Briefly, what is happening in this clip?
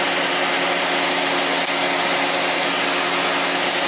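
Steady whir of an electric fan-type motor running throughout.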